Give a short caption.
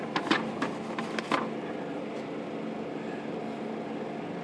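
Smith Corona Skyriter portable manual typewriter being typed on.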